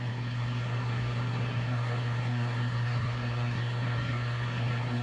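Harbor Freight benchtop wood lathe running at high speed: a steady motor hum with a faint high whine, as wet Zona polishing paper is held against the spinning acrylic pen blank.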